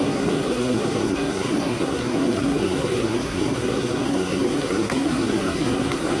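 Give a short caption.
Steady cabin noise of a Boeing 737-800 on descent, heard from inside the cabin. Its CFM56-7B turbofans and the rushing air make an even, deep hiss.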